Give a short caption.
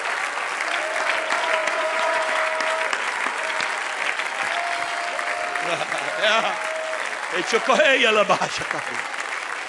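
A large congregation applauding steadily and long, a standing ovation of praise.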